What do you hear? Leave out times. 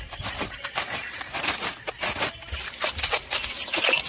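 Steel trowel scraping and spreading wet mortar on a concrete surface: an irregular run of scrapes and small knocks.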